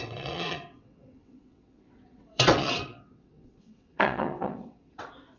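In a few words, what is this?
clatter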